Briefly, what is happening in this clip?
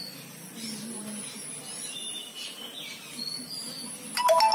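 Outdoor background of birds chirping and a high insect trill in short repeated pulses.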